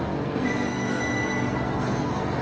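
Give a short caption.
Steady low motor hum.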